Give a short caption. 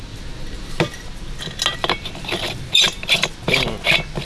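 Irregular sharp clicks and light scrapes of an aluminium canteen cap being handled and rubbed by hand to clear its corrosion, with a steady low rumble underneath.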